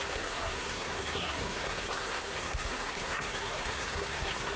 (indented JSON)
{
  "title": "Shuangcheng Rd., Xindian Dist. - Bird and Stream",
  "date": "2012-01-18 16:36:00",
  "description": "Bird and Stream, Aircraft flying through\nZoom H4n + Rode NT4",
  "latitude": "24.94",
  "longitude": "121.50",
  "altitude": "217",
  "timezone": "Asia/Taipei"
}